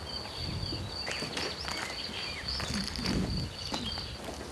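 Outdoor summer ambience: an insect's steady, high-pitched trill, which stops about four seconds in, with a few faint chirps and scattered light clicks and rustles.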